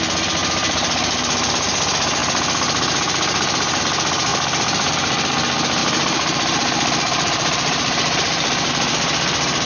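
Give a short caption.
Petter diesel engine of about 25 HP running steadily with a rapid knocking beat while belt-driving a chakki flour mill.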